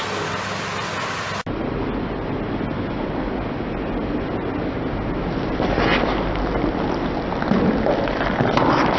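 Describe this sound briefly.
Car tyre rolling slowly over gritty concrete and onto red chili peppers, with crackling and popping under the tyre.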